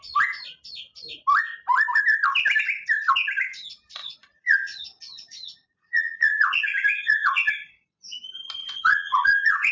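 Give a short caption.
Male white-rumped shama (murai batu) singing loudly: phrases of clear whistles and rapid chattering notes, broken by short pauses.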